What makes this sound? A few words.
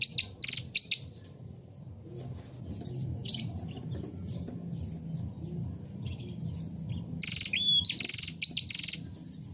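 songbird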